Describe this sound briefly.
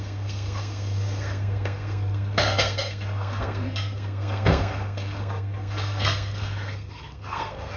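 Metal spoon clanking and scraping against a steel cooking pot while stirring a tomato stew, in irregular knocks over a steady low hum.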